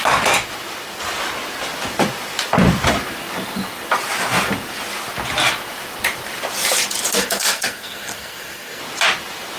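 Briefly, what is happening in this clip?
Lengths of lumber being handled and fitted onto an old wooden cabinet frame: scattered knocks and clacks of wood on wood.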